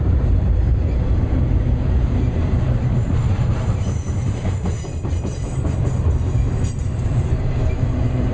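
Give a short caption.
Intermodal freight cars loaded with trailers and containers rolling past at speed: a steady, loud rumble of steel wheels on rail, with clicking as wheels cross rail joints.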